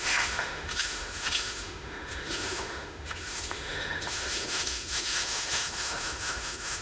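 Small paint roller rolled back and forth over a painted window reveal: faint repeated rubbing strokes as the second coat of paint goes on, quicker in the second half.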